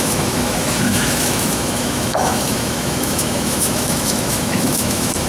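A spatula spreading soft homemade cheese-and-raisin filling over a crepe on a plate: faint, soft squishing and scraping, with one light tap a little under two and a half seconds in.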